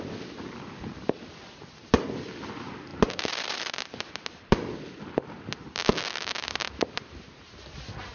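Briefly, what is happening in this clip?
Consumer firework cake firing.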